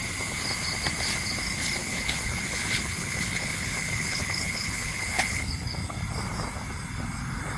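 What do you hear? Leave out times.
Insects calling.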